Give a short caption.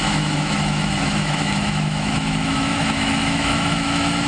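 Caterham R300's un-silenced engine on track, heard from the open cockpit.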